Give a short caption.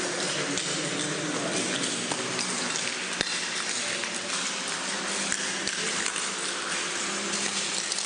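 Continuous crackling and rustling of sheets of paper underfoot as many people walk across a paper-covered floor, with a steady low hum underneath.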